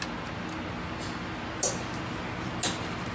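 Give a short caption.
Several short, sharp clicks and taps over a faint, low, steady hum.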